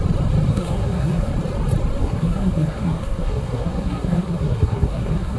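Steady low rumble of a car driving on the road, heard from inside the cabin.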